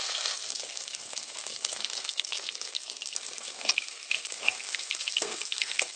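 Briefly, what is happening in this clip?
Steamed banana-flower and egg pieces frying in hot mustard oil in a metal kadai: a steady sizzle with scattered crackling pops.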